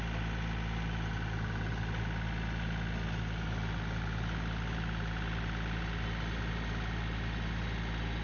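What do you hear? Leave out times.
Yanmar compact tractor's diesel engine running steadily while driving a PTO rototiller through the garden soil.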